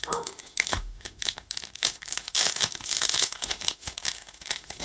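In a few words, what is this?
foil wrapper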